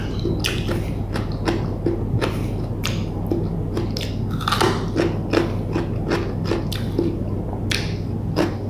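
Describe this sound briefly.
A person chewing and biting food close to the microphone: soft, irregular mouth clicks and smacks.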